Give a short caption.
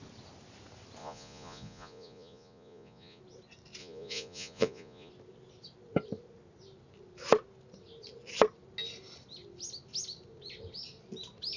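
A cleaver chopping garlic cloves on a wooden cutting board in single, irregular sharp knocks.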